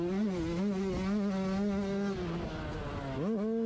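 Yamaha YZ125 two-stroke motocross engine from on board, held at high revs with a short blip early on. It eases off slightly past halfway, then revs sharply back up near the end.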